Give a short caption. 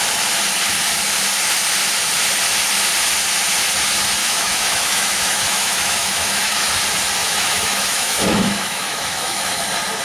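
LMS Class 5MT 'Black Five' steam locomotive hissing loudly, with steam blowing from its open cylinder drain cocks.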